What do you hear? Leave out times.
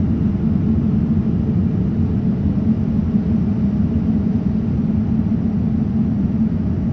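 Steady low roar of a jet airliner in cruise flight, heard inside the cabin: engine and airflow noise, unchanging throughout.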